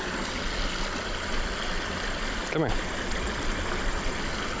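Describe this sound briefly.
Creek water running steadily over a small concrete spillway, a continuous rushing hiss.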